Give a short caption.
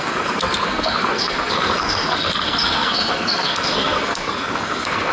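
River water flowing steadily over stones, with two runs of quick high bird twittering and a few sharp ticks.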